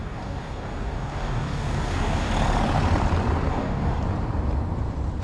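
A motor vehicle passing close by: its engine and tyre noise swell over a couple of seconds, peak about halfway through, then fade away.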